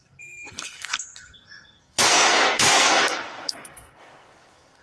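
Two 9mm pistol shots from an Arex Delta M, fired about half a second apart a little over two seconds in, each with a long echoing decay.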